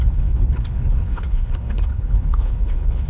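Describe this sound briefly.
Close chewing of fried chicken nuggets, with small scattered crunches, over a steady low hum.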